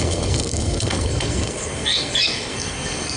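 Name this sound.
parrot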